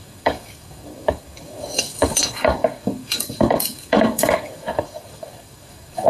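Small irregular clicks and clinks of a crochet hook and a hairpin lace loom's metal prongs being handled while crocheting, a few scattered taps at first, then a quicker run from about two seconds in.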